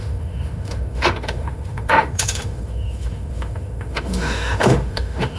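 Scattered clicks and knocks of hands working a tube and engine parts into place in an engine bay, with one louder knock about four and a half seconds in.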